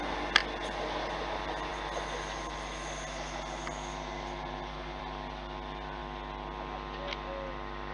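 Steady electrical buzz from a zoomed-in camcorder's zoom, many constant tones at once, over the sound of a passenger train fading as it moves away. A sharp click about half a second in.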